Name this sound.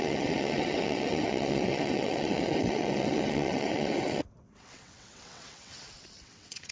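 rustling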